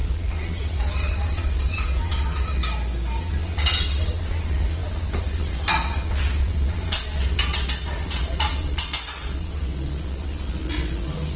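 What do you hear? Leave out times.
Food sizzling on a restaurant flat-top griddle over a steady low kitchen hum.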